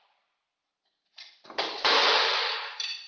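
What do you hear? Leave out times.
Large plastic banner sheet rustling and crackling as an aluminium roll-up banner stand is lifted and turned over, in two stretches.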